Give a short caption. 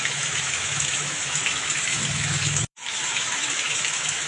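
Heavy rain falling, with water streaming off a roof edge: a dense, steady hiss full of small drop taps.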